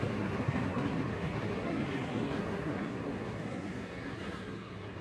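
Steady road noise from a passing motor vehicle, its engine and tyre sound slowly fading away.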